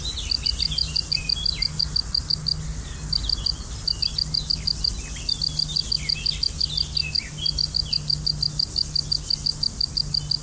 Rue de Vars, Chindrieux, France - Tutti d'insectes
Prairie sèche, stridulations des grillons, sauterelles, criquets, bruits de la circulaton sur la RD991. Quelques oiseaux.
France métropolitaine, France